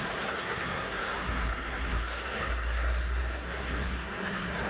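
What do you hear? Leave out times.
M1163 Growler utility vehicle's engine running as it drives off-road over loose dirt, its pitch shifting slightly with the throttle.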